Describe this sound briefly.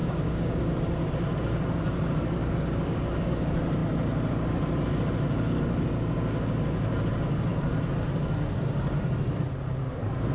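Engine of a homemade off-road vehicle running steadily while under way, loud and even.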